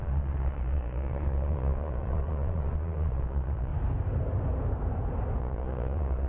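Turbofan engines of a Boeing 737-800 airliner climbing away after takeoff: a steady, deep jet rumble with no breaks.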